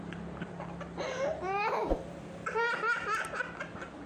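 High-pitched laughter, giggling in two short bursts, over a faint steady hum.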